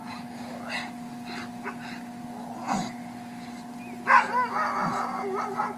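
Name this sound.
dog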